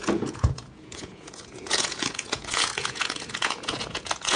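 Foil Pokémon booster pack wrappers crinkling in the hands and a pack being torn open at its crimped top. The crackling is light at first and turns dense from about two seconds in, loudest near the end.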